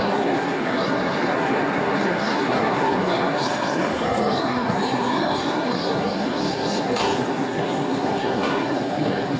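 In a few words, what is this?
jet airliner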